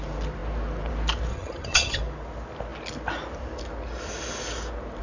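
Cooked green mussel shells clicking as they are picked up by hand: a few sharp clicks, then a short rasping scrape about three and a half seconds in as a shell is worked open.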